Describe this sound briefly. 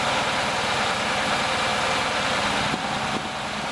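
Mack E6 11-litre inline-six turbo diesel of a 1989 Mack RB688S dump truck running at a steady speed while the PTO-driven hoist raises the dump bed.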